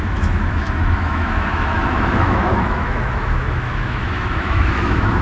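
Steady low background rumble, with two faint clicks about half a second and half a second in.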